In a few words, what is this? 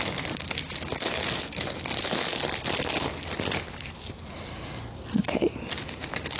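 paper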